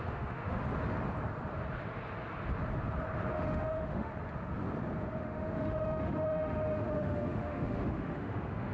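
Diesel freight train running: a steady rumble with a held mid-pitched whine that swells in the middle and fades near the end.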